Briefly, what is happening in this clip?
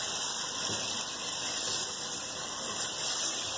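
Chicken pieces and large potato chunks sizzling steadily as they fry in oil in a steel pot.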